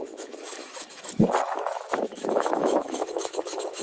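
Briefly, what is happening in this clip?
A blade working a fish on a wooden chopping block.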